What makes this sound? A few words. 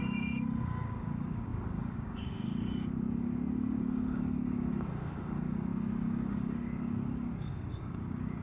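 humming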